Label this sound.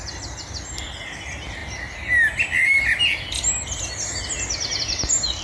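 songbird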